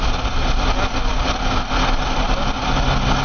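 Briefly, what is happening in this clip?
Large truck engine idling steadily: a continuous low hum with a steady tone in it.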